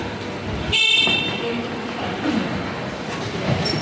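A scooter horn gives one short, high-pitched toot about a second in, over steady street noise.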